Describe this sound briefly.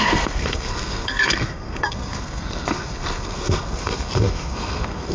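Gloved hands shifting and lifting a flat stone out of a shallow hole in leaf litter: irregular scraping and rustling of soil and dry leaves, with a few short knocks and clinks.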